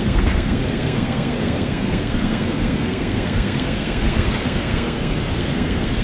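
Steady roar of sea surf breaking on a pebble beach, with wind buffeting the microphone as an uneven low rumble.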